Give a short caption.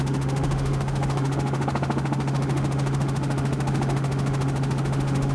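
Helicopter heard from inside the cabin in flight: a loud, steady engine and rotor drone with a fast, even rotor beat.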